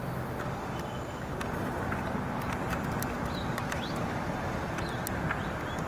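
Outdoor background rumble of road traffic, with a low vehicle engine hum that fades out a second or two in. A few short bird chirps come in the second half.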